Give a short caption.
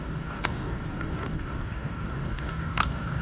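Steady low rumble of wind and choppy water around a bass boat on a windy lake.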